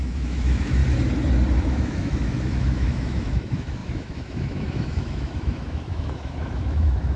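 Wind buffeting the microphone in an uneven low rumble, over the hiss of traffic on wet streets.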